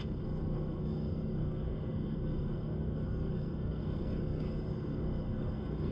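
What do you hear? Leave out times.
Steady low rumble and hum of urban background noise.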